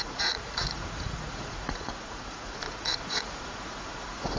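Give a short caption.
Sparse light knocks and clicks from handling gear on a plastic kayak, with small water splashes as a shad is lowered into the river and released by hand.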